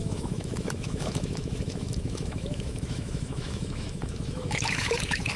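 Water trickling and dripping, with small wet clicks throughout and a louder burst of splashing and rustling about five seconds in.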